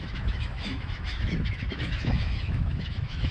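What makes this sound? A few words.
seagull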